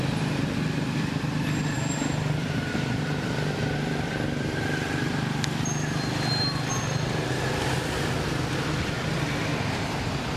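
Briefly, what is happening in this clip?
Steady low rumble of motor-vehicle engines, with a few brief faint high whistled tones in the first part.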